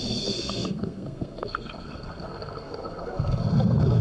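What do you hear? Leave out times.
Scuba diver breathing through a regulator underwater: short hissing inhalations alternate with long bubbling exhalations, about three breaths.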